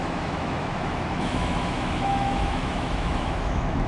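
Steady hum and hiss inside a Tokyu 5050 series train car standing at a station, with its air conditioning running, and a short faint tone a little past two seconds in.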